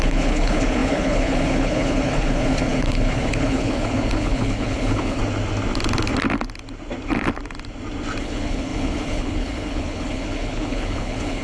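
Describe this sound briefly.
Steady road noise of a vehicle driving along a paved road.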